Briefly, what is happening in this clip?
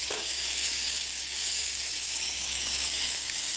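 Chicken pieces sizzling steadily in a frying pan over a wood-burning stove.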